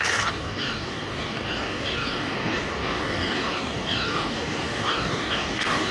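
Footsteps crunching on beach pebbles, twice near the start and again near the end. Between them small birds chirp over and over above a steady rush of surf.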